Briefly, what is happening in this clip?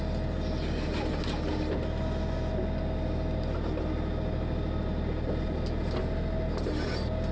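Kioti DK6010 tractor's diesel engine running steadily while it powers the KB2485 backhoe digging, with a hydraulic whine that comes and goes as the controls are worked.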